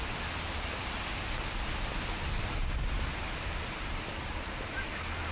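Steady outdoor ambient hiss, with a brief low rumble swelling about two and a half seconds in.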